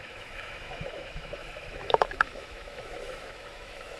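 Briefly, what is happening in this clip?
Muffled underwater sound picked up by a camera held just below the surface: a steady wash of water noise with scattered sharp clicks and knocks.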